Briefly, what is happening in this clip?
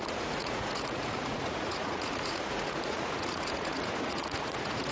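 Bicycle rolling over a gravel and dirt path: a steady crunching of the tyres, thick with small clicks and rattles.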